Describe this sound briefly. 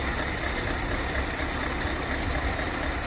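Road vehicles, including a lorry, idling as they wait at the closed level-crossing barriers: a steady low rumble with no sharp events.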